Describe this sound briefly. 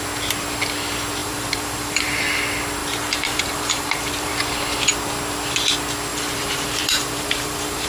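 Irregular small clicks and taps of parts being handled as the block is worked back into the frame of a Smith & Wesson M&P pistol.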